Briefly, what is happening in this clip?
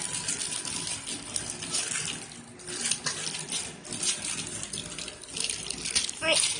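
Crinkling and rustling of thin clear plastic packaging as a toothbrush handle is worked out of its plastic wrap, a steady run of small crackles.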